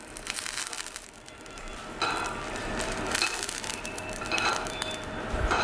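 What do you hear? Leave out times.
Irregular crackling and light clicks from a hot pan of roasted sea snails and metal plating tweezers.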